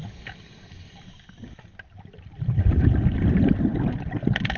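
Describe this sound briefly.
A scuba diver breathing through a regulator, heard underwater.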